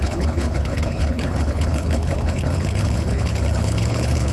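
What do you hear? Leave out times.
Drag-race car engines idling at the starting line with a steady low hum.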